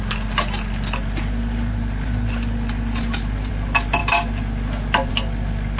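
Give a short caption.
Steel lifting chains clinking sharply a few times as they shift against the excavator bucket and a hanging concrete U-drain section, over the steady low drone of the Komatsu PC45 mini excavator's diesel engine running.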